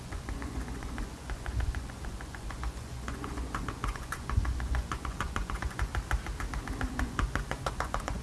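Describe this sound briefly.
Uni Pin fineliner tip tapping on sketchbook paper, stippling dots.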